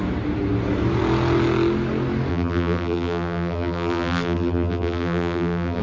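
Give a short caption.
Monster trucks' supercharged V8 engines revving hard while spinning donuts in dirt, the pitch repeatedly rising and falling as the throttle is worked.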